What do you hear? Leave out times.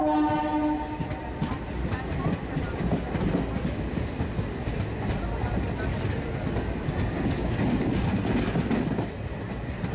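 Passenger coach of a diesel-hauled express running at speed: a steady rumble with the clickety-clack of wheels over rail joints and points.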